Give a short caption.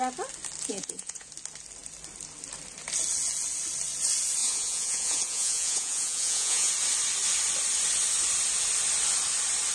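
Grated raw papaya frying in hot mustard oil in an aluminium kadai, stirred with a spatula.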